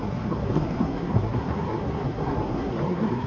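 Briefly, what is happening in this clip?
Cabin sound of a 2010 NABI 40-foot suburban transit bus underway.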